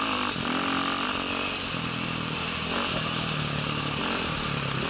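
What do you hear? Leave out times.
KTM enduro motorcycle engine being ridden off-road, its pitch rising and falling as the throttle is opened and closed, over steady wind and riding noise on the helmet microphone.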